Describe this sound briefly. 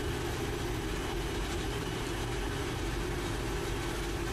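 Steady low background hum with no distinct events: room noise.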